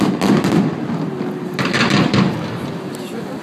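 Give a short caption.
Aerial fireworks display: an irregular run of shell bursts and bangs, several close together at times.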